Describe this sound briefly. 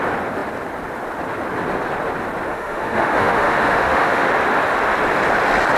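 Small sea waves breaking and washing over a rocky shoreline, the surf swelling and fading.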